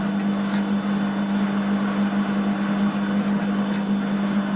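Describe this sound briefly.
Large-swing engine lathe running, its electric motor and gearing giving a loud, steady hum with an even mechanical whirr over it.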